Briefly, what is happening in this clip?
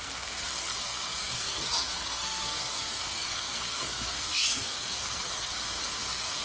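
Maguey flowers, onion and chiles frying in oil with a spoonful of asiento (pork lard drippings) in a stainless steel pan, a steady sizzle.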